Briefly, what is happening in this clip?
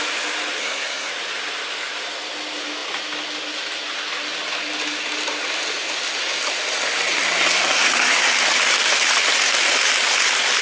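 N-gauge model trains running on the layout.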